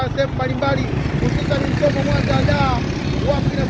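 A man talking over a steady low rumble of a vehicle engine.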